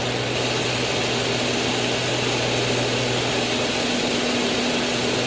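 Steady drone of a Pitts S-2B aerobatic biplane's six-cylinder Lycoming engine and propeller, a low hum under a loud, even rushing hiss.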